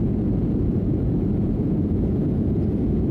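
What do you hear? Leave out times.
Airliner cabin noise during the takeoff roll: the jet engines and the wheels on the runway make a steady, low rumble heard from inside the cabin.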